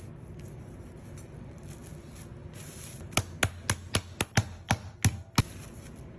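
A metal meat mallet pounding a chicken breast flat through plastic wrap on a wooden cutting board: about nine quick blows, roughly four a second, starting about three and a half seconds in. Before them, faint rustling of plastic packaging.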